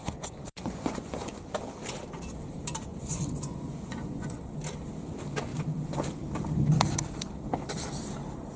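Scattered clicks, knocks and scrapes of a bar clamp and a wooden board being handled and set up on a sawhorse, over a low steady hum.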